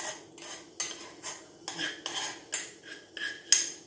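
Metal spoon scraping and clinking against a small saucepan as thick red chilli sambal is scraped out into a bowl: a quick run of short scrapes and taps, about two or three a second, the sharpest one near the end.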